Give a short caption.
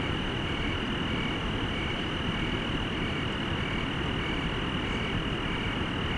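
Night insects.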